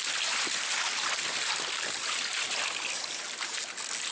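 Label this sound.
water splashing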